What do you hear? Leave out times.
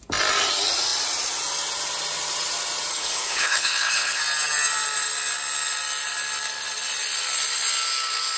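Angle grinder cutting through a cladding panel to size, its motor whine wavering up and down in pitch as the disc bites.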